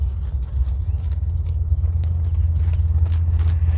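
Hoofbeats of a ridden horse trotting on an arena surface, the footfalls becoming clearer over the last two seconds as the horse comes close.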